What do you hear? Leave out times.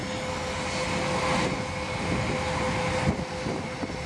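Airbus A380 airliner's four jet engines during a display pass, a steady rushing noise with a steady whine through it. It grows gradually louder as the aircraft comes nearer and overhead.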